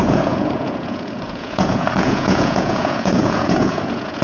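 Fireworks: an aerial shell bursts with a loud bang, followed by crackling, then a quick string of about eight sharp bangs near the end.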